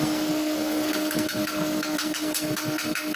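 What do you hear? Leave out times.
Hammer tapping on a motorcycle engine's aluminium crankcase.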